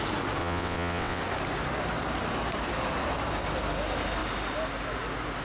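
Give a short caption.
Street noise with people talking and a vehicle engine running.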